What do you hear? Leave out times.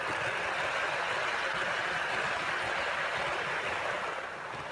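Hornby OO gauge HST model train running past.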